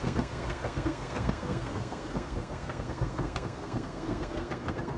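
Automatic car wash working over the car, heard from inside the cabin: a steady rush of water spray with a low rumble and scattered knocks.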